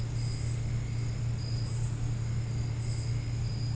Crystal Bridges Museum of American Art, Bentonville, Arkansas, USA - West Walkway
Sunset along the West Walkway at Crystal Bridges Museum of American Art